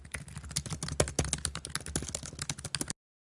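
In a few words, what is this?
keyboard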